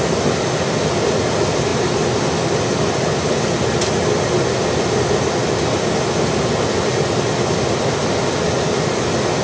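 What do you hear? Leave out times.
Steady, unchanging rush of airflow and engine noise aboard a tanker aircraft in flight during air-to-air refuelling.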